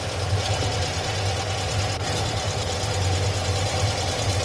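Vehicle engine running steadily at low speed, a low even hum with no change in pitch.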